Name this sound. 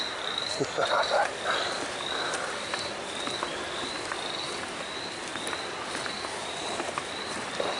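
frog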